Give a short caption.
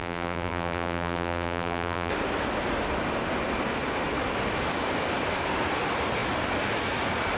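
Jet engines of a FedEx Boeing 767 freighter on the runway.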